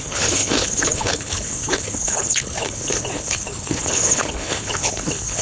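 Close-up eating sounds: wet chewing with many short mouth smacks and clicks, under a steady high-pitched buzz.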